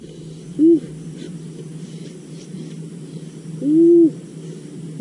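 A woman's short hooting 'hoo' sounds through pursed lips, rising and falling in pitch: a brief one about a second in and a longer one around four seconds in, with a short squeak near the end, over a faint steady hum.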